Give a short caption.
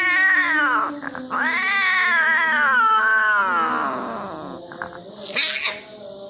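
Domestic cats mating: two loud caterwauls.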